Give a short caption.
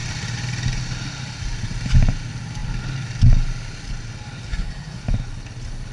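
ATV engine running at a steady low drone while riding over a rough, muddy trail.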